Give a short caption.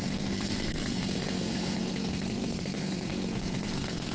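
Chainsaw engine revved up and down several times, its pitch rising and falling.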